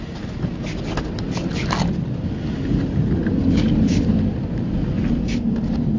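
Scattered light clicks and scrapes of a circuit board being handled and seated in a speaker cabinet, with a screwdriver at a mounting screw near the end. A low rumble runs underneath from about halfway.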